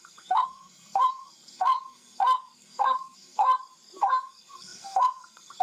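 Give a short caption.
Barred rail (tikling) calling, as played for lure calling.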